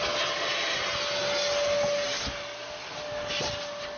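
Shop vacuum running steadily, a loud rushing hiss with a steady whine, with a few light knocks.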